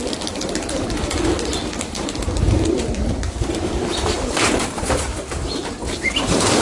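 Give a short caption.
A flock of vouta pigeons flapping as they burst out of the loft and circle overhead. The rush of wings swells and fades several times.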